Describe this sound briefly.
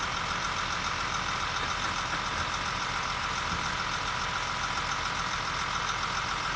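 Crane engine and hydraulics running steadily as the crane lowers a portable office cabin into place.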